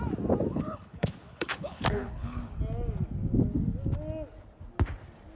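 Footballs being kicked during a training match, heard as several sharp thuds of boot on ball, with voices calling out across the pitch and wind rumbling on a phone microphone.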